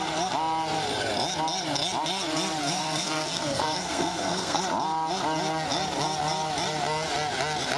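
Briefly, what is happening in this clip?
Two-stroke petrol engines of 1/5th-scale RC cars running hard on a dirt track, repeatedly revving up and dropping back as the cars accelerate and slow, with more than one engine heard at once.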